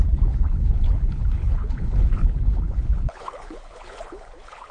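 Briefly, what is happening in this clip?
Small lake waves lapping and splashing irregularly against a bare granite shore.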